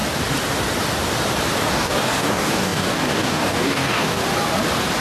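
Steady wash of small waves breaking on a sandy beach, with the faint chatter of many people's voices mixed in.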